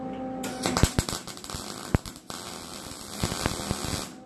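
MIG welder arc crackling and sputtering while tack-welding thin sheet-metal fender, starting about half a second in and cutting off shortly before the end, with a brief break in the middle.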